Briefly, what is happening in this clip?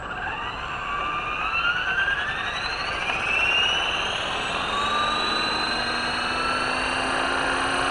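Electric T-Rex 500-clone RC helicopter spooling up, heard from its onboard camera.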